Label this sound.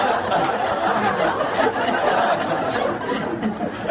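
audience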